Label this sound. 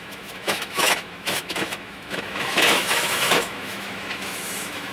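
kitchen cabinet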